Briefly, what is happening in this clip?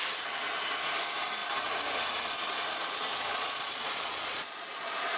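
Oxy-acetylene torch flame hissing steadily as it heats a stuck bearing cone on an axle spindle to free it. A few brief knocks sound along the way.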